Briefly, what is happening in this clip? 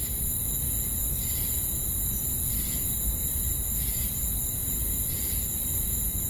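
Crickets chirping at night.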